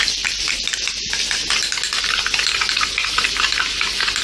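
A spoon stirring mayonnaise and mustard in a small glass bowl, with many quick, irregular clicks and scrapes. Behind it, breaded prawns deep-frying in oil crackle over a steady hiss.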